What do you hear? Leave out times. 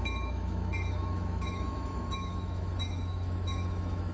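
Caltrain F40PH diesel locomotives idling with a steady, heavy low drone.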